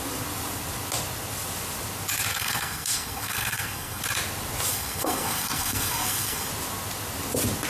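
Handling noise from a Kiev-19 SLR and its Kalimar 35–70 mm f/2.8 zoom lens as hands turn the lens rings: scattered small clicks, with a quick run of clicks about two seconds in.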